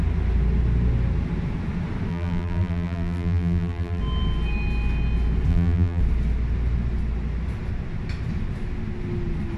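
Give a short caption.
MAN A95 bus with a ZF EcoLife automatic gearbox, heard from inside the passenger cabin while driving.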